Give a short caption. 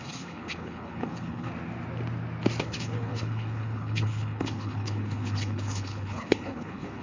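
Tennis rally on a hard court.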